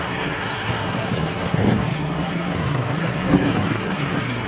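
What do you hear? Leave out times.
Motorcycle engine running at low speed in traffic, its hum rising and falling a little with the throttle, under wind and road noise on a camera carried on the bike.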